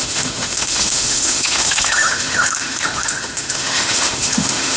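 A flock of wild parrots, mostly Australian king parrots, fluttering and moving around a wooden deck: scattered sharp clicks and taps, with a few short squeaky chirps about two seconds in.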